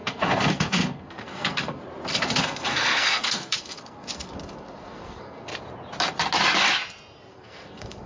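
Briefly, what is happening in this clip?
Lengths of scrap aluminium extrusion being handled and loaded, clanking, scraping and rattling against one another in irregular bursts.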